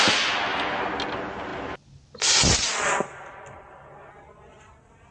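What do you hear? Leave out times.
Estes A8-3 black-powder model rocket motor igniting and burning as the rocket lifts off: a short loud hiss that fades away, heard again in several further bursts with sharp pops in between.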